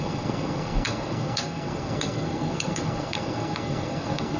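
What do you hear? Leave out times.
A small spoon stirring sauce in a glass bowl, clinking against the glass in scattered light clicks.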